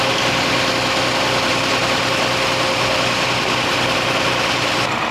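Concrete mixer truck running steadily with its drum turning as it discharges concrete down the chute: an even hiss over a low engine hum. The hiss drops away about five seconds in.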